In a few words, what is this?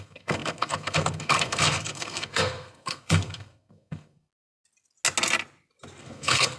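ice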